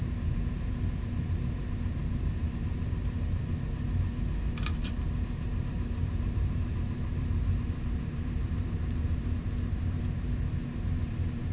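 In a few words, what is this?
machine hum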